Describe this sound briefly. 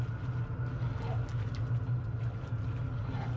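Propane burner under a large outdoor stew kettle, burning with a steady low rumble.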